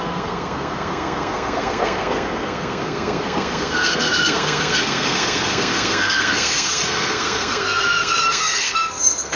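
Tosaden streetcar pulling into a tram stop and braking to a halt: the running noise of the tram on the street rails, with squealing from the wheels from about four seconds in, two short hisses near the end, and the noise dropping as it stops.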